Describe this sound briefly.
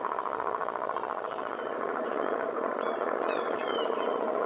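Engine running with a steady drone, as from a vessel under way.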